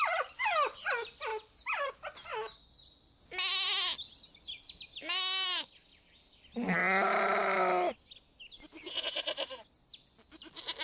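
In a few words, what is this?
puppy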